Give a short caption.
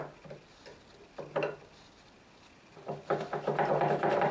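Wood rubbing and knocking on wood as chisels are slid in and out of a wooden chisel rack and the rack is moved about on a wooden workbench.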